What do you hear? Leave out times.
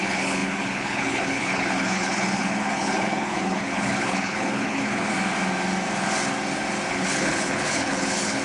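Class 55 Deltic diesel locomotive running past, its two Napier Deltic two-stroke engines giving a steady, loud engine note.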